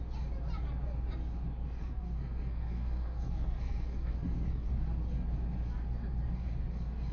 Xizhi District, New Taipei City - On the train